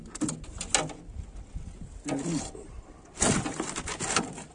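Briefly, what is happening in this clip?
A large curimbatá flapping in a landing net on the floor of a metal boat: irregular slaps, knocks and rattles, some in quick flurries, as it is worked out of the mesh by hand.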